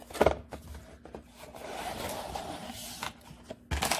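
Cardboard box opened by hand: a sharp knock about half a second in, then soft scraping of cardboard, and crinkling of the plastic bag inside starting near the end.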